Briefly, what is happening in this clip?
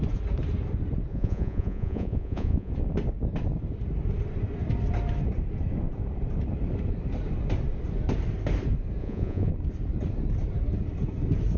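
Passenger train running along the track, heard from on board: a steady loud rumble with scattered clicks and clanks of the wheels over rail joints.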